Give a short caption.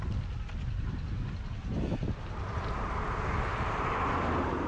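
Wind rumbling on the microphone while cycling along a road, with a motor vehicle passing.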